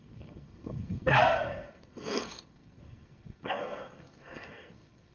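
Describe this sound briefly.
A mountain biker's heavy breathing while riding.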